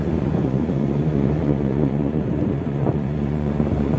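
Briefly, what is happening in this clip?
Vehicle driving along a rough gravel dirt road: a steady engine hum under road and wind noise on the microphone.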